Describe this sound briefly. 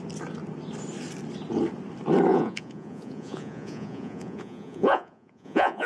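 Bernese mountain dog puppy barking.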